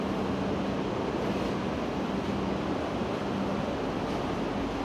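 E6 series Akita Shinkansen train creeping slowly along the platform as it comes in for coupling: a steady, even running noise of the train with a low hum that drops out about three seconds in.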